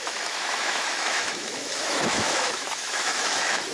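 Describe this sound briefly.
Skis scraping and hissing over packed piste snow during a descent, swelling with each turn, with wind on the microphone.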